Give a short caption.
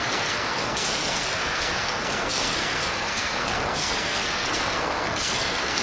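Yamaha 1200 two-stroke engine running very loud and steady on a bench stand.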